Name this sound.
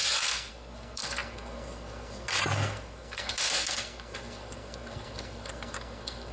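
impact driver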